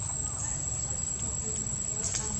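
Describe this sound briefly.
Outdoor background: a steady low rumble and a constant high-pitched whine, with faint voices.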